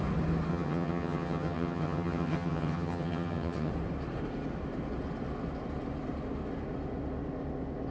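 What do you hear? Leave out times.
Diesel-electric locomotive idling steadily on a railway turntable as the turntable turns.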